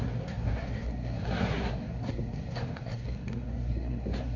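Sharpie felt-tip marker writing on the paper wrapper of a rockwool cube: faint scratchy strokes with small handling clicks, a slightly louder stretch of scratching about one and a half seconds in.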